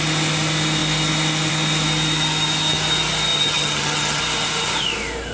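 Hand dryer in a combined dryer, faucet and soap unit blowing: a steady high motor whine over a rush of air. About four and a half seconds in, the whine falls away as the motor winds down, and it stops just before the end.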